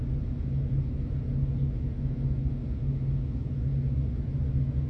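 A steady low hum or rumble with no clear events, swelling and easing slightly.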